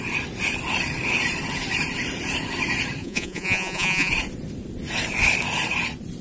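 Spinning reel being cranked to retrieve a lure: a soft, repeating scratchy whir, about three turns a second, stopping briefly a few times between spurts of winding.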